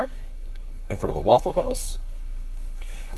Soundscapes > Urban
AMBRest Waffle House Friday Morning, line cook, patrons talking, waitress, food prep QCF Cincinnati Ohio iPhone SE2 with Senheisser Ambeo
My wife's water broke and she wanted waffles before we headed to the hospital ... so I took a microphone with me. Ambiance of a Waffle House on a Friday morning, 08.23.2021